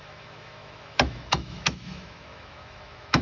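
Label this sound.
hammer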